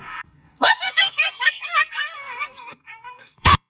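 High-pitched giggling laughter, far above the presenter's own voice, inserted as an edited gag. Near the end it is cut off by a single short, very loud hit.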